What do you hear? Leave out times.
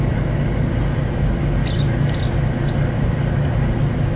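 A steady low machine hum from the submerged-arc welding setup.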